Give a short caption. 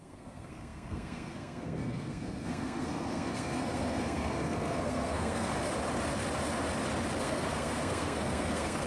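Two coupled V/Line VLocity diesel multiple units passing over a railway bridge.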